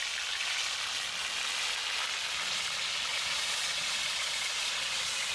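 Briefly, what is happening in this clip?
Pieces of marinated wild pork sizzling in hot oil in a frying pan as they are laid in one by one.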